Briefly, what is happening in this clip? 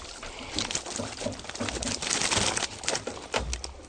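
Water trickling and dripping off freshly landed wild carp (sazan) as they are handled, with scattered clicks and rustles.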